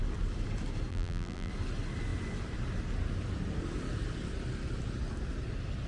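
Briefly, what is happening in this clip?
Cars driving on wet streets, their tyres hissing, with wind rumbling on the microphone.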